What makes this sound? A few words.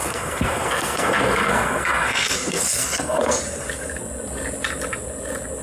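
knock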